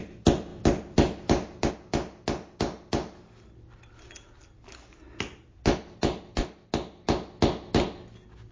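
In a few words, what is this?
hammer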